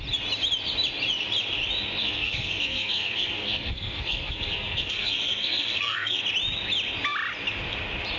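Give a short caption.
Raptor nestlings chirping rapidly and without pause in high-pitched begging calls while an adult tears at prey.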